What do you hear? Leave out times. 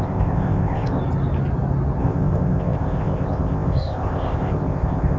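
Steady low outdoor rumble with a faint constant hum, and a few faint, short high chirps.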